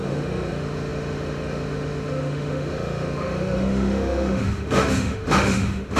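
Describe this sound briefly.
Kawasaki KLX700R dirt bike's single-cylinder four-stroke engine idling.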